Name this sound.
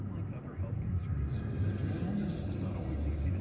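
car road noise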